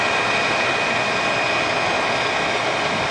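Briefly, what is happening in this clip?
Airbus A320-200's twin IAE V2500 turbofans at takeoff thrust: a steady jet rush with a high, steady fan whine at several pitches.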